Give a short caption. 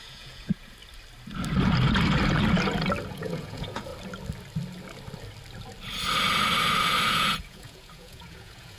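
Scuba diver breathing through a regulator underwater.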